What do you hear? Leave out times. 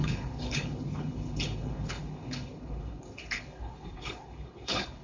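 Eating rice and curry by hand: soft wet mouth sounds and fingers squishing rice, heard as a string of small clicks and smacks.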